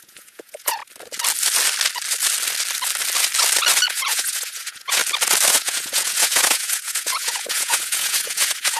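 Tent fabric rustling and crinkling as a dome tent is taken down and folded, with small squeaks and clicks throughout and a single knock about six and a half seconds in. It starts about a second in, after a near-quiet moment.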